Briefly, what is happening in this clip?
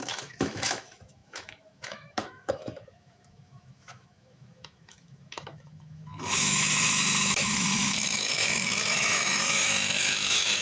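A few scattered clicks and knocks.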